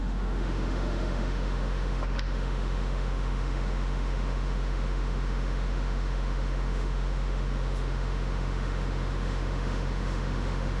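Diesel being pumped through a high-flow truck-stop nozzle into a semi truck's fuel tank: a steady rushing flow over a constant low mechanical hum, with one sharp click about two seconds in.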